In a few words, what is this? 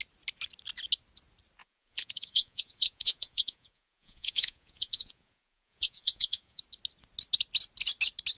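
clicking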